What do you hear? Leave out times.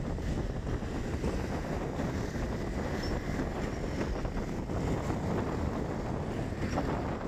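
Wind rushing over the microphone with steady road and engine noise from a moving vehicle in traffic.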